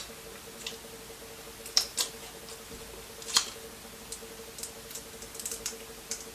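Close-up eating sounds of a seafood boil: about a dozen scattered sharp clicks and small wet smacks from shell and mouth, over a steady faint hum.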